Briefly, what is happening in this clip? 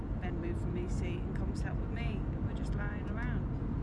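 Jet airliner cabin noise: a steady low drone of engines and airflow, with a woman's voice talking quietly over it.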